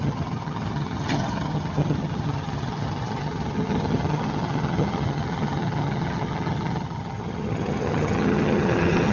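Sonalika DI-35 tractor's diesel engine running steadily as the tractor slowly tows its loaded-down trolley, growing louder near the end.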